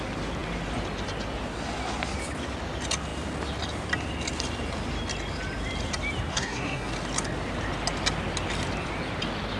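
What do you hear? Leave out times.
Garden rake being worked through loose soil to level a flower border: faint, scattered scratches and taps of the tines over a steady low hum.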